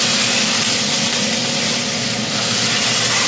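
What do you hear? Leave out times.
Lamb pieces sizzling steadily as they sear in a frying pan, with a few sharp clicks of tongs against the pan.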